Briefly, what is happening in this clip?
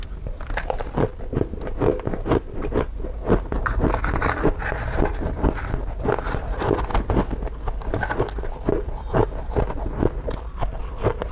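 Crunching and biting of soft, snowy freezer frost ice being eaten, picked up close by a clip-on microphone: dense, irregular crackly crunches that keep going throughout.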